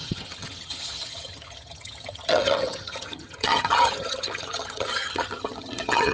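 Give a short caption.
Pots and dishes clattering in a handful of separate knocks and clinks.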